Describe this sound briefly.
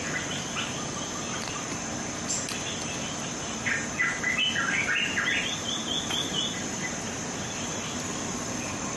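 Small metal tools of a Swiss Army knife clicking and scraping as they are handled, in short squeaky clusters with a few sharp clicks.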